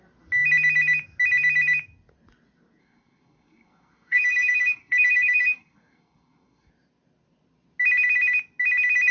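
Nokia 6016i mobile phone ringing for an incoming call with a monophonic ringtone: a trilling two-tone ring sounded in pairs of short rings, three pairs in all, a little under four seconds apart.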